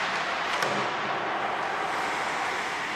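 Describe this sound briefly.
Steady ice-rink noise of a hockey practice, with two sharp clacks of stick and puck.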